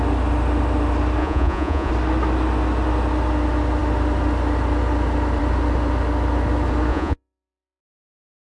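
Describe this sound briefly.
Truck-mounted rotary borehole drilling rig running steadily.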